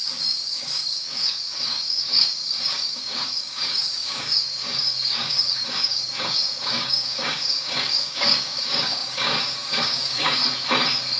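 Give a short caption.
Crickets chirping steadily.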